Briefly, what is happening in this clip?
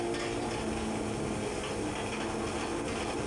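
Volkswagen rally car's engine heard from inside the cabin on a gravel stage, its pitch rising and falling as the revs change, over steady road noise, with scattered clicks and knocks throughout.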